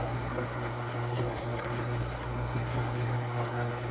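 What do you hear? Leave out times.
A pot of tinuwa (Cebuano fish soup) boiling under a steady low hum.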